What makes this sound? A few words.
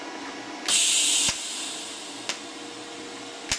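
TIG welder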